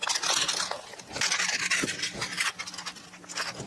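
Aluminium foil and paper wrapping crinkling and rustling as they are peeled off by hand, in faint, irregular bursts.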